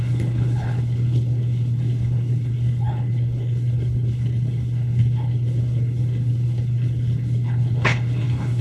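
A steady low hum, with a few faint brief sounds and one sharp click near the end.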